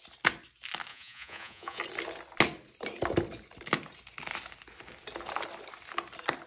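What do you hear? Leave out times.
Soft blocks of dyed gym chalk crushed and crumbled in bare hands.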